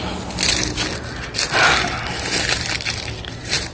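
Dry leaf litter and dead palm fronds crunching and rustling underfoot, in several irregular crunches.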